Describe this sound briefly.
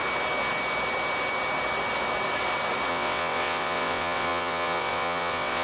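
Electric air blower running steadily: an even rushing of air with a motor hum and a thin, high, unchanging tone above it.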